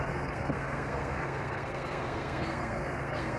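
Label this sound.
traffic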